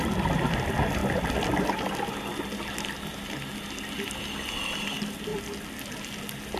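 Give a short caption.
Underwater breathing through a scuba regulator: a short hiss on each inhalation.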